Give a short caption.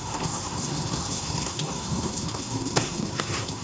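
Pot of fish curry simmering on the hob.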